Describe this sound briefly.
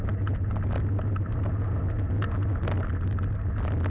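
Mountain bike being ridden fast along a trail: heavy wind rush buffeting the microphone, with frequent clicks and rattles of the bike over rough ground.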